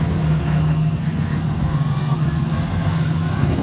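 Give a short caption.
A car engine idling steadily, with people talking in the background.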